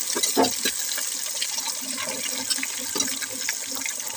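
Hot ghee sizzling and bubbling around a mass of mashed boiled chana dal in a kadhai: a steady frying hiss, with a few sharp knocks and scrapes of a spatula against the pan.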